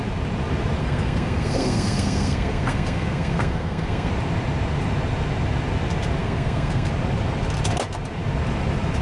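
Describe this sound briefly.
Steady low hum and hiss of an Airbus A320neo cockpit standing on the ground.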